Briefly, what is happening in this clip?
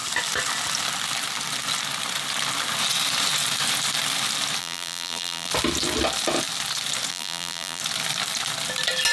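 Oil sizzling in a frying pan: a steady hiss with many sharp crackles and pops.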